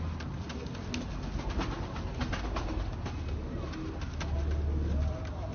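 Domestic pigeon cooing in low, wavering calls, clearest near the end, with a few sharp clicks here and there.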